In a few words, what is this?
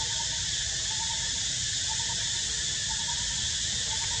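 ambient noise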